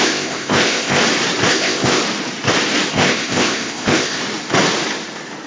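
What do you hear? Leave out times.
Trumpf TruPunch CNC turret punch press punching holes in sheet metal: a fast, uneven run of sharp punch strokes, broken a few times by short stretches of steadier noise.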